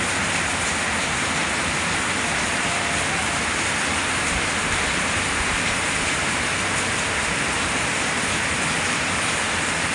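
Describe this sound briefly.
Steady rain falling on garden plants and wet pavement, an even hiss with no breaks.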